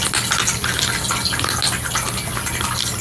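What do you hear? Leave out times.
Kittens eating dry kibble from bowls: scattered small crunches and clicks of kibble against the bowls.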